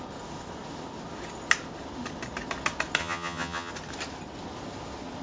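A plastic weigh boat tapped quickly and lightly against the mouth of a glass bottle to knock Tris powder into the water. One sharp click, then about fifteen quick taps over two seconds, over a steady low room hum.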